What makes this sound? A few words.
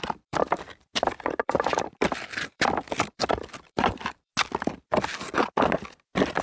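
footsteps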